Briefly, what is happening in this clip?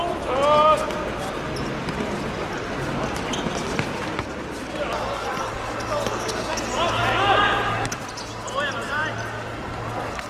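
Players' short shouts and calls during a small-sided football game, with the ball being kicked and bouncing on the hard pitch, over a steady low hum.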